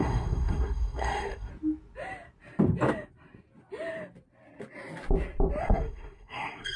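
A girl gasping in short, breathy breaths about once a second, with knocks on a door: one near three seconds in and three quick ones about five and a half seconds in.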